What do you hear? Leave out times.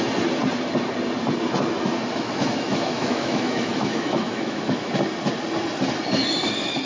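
SBB double-deck intercity coaches rolling slowly through curved pointwork, wheels clicking and clacking over rail joints and frogs.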